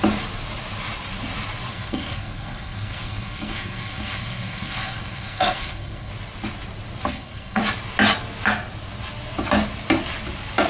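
Boiled rice being stirred into corn and vegetables in a frying pan over a low sizzle, the utensil knocking and scraping against the pan; the knocks come thick and fast in the second half.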